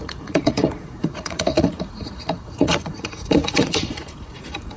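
Irregular plastic clicks and knocks as the pump head of a hand-pump oil filler bottle is handled and fitted onto the filled plastic bottle.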